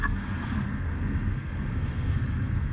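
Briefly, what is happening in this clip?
Honda CT125 Trail's single-cylinder engine running at a steady cruise, mixed with wind rushing over the microphone and tyre noise on a gravel road.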